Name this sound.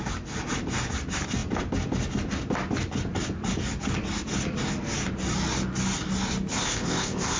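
paintbrush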